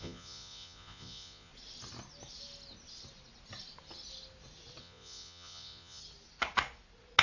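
Light clicks, then a sharp double knock and a louder single knock near the end, as the 3D-printed plastic top is handled and set onto the clock. Faint high chirping repeats about twice a second in the background.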